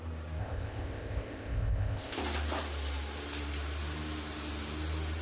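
Shark PowerDetect Pet upright vacuum running steadily as it is pushed over carpet, picking up scattered dust and debris. There is a brief rattle about two and a half seconds in.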